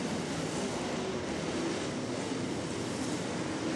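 A field of dirt late model race cars running at racing speed, their V8 engines blending into one steady drone.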